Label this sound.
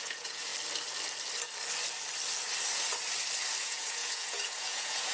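sizzling sauce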